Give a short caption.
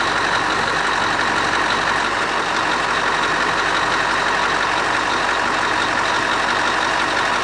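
Scania R500's V8 diesel engine running steadily, driving the hydraulics of the truck-mounted loader crane as it lifts a load.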